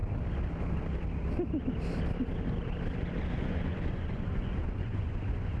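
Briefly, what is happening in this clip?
Yamaha MT-07's parallel-twin engine through an Akrapovic 2-into-1 carbon exhaust, running at road speed under a steady rush of wind on the helmet mic.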